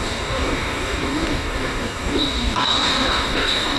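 Steady low hum of a gymnasium during basketball practice, with a few faint sneaker squeaks on the hardwood court starting a little past halfway.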